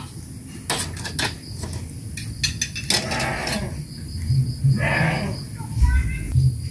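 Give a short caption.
Clicks and knocks of a pot lid and plates being handled, with a steady high insect drone and a few short calls from a farm animal.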